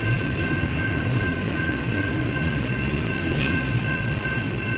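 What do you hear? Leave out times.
Double-stack intermodal train's container well cars rolling past: a steady rumble and clatter of steel wheels on the rails, with steady high-pitched ringing tones over it.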